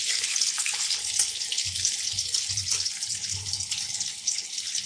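Sliced onions frying in hot oil in a steel kadai: a steady crackling sizzle.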